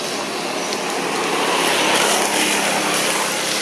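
A passing motor vehicle, its noise swelling to a peak about two seconds in and then fading.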